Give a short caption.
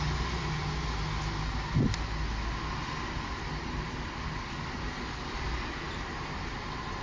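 Road traffic going by: a steady low rumble of passing cars.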